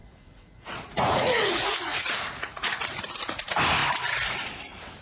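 A hand slamming down hard on plastic cups, crushing them with loud cracks and crunches, a few times over about three seconds.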